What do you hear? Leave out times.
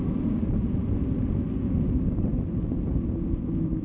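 Wind buffeting the microphone of a camera on a moving bicycle, a loud, steady rumble.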